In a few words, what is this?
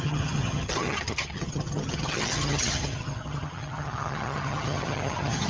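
motorcycle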